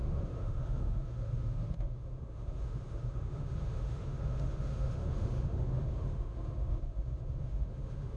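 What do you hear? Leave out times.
Onewheel electric board riding across grass: the hub motor's whine drifts up and down in pitch with speed, under heavy wind rumble on the microphone.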